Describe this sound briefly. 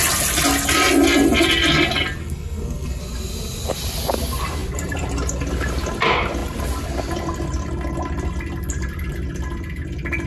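American Standard Cadet toilet on a flushometer valve flushing.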